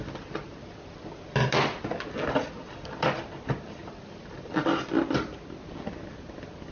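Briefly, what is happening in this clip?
A boxed book and its packaging being handled: a few sharp knocks and clicks.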